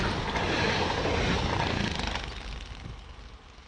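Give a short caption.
A freight train of low-floor wagons carrying lorry trailers rolls past close by, its wheels clacking over the rail joints in a steady repeating rhythm.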